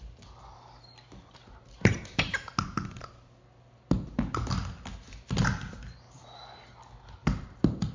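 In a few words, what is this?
dog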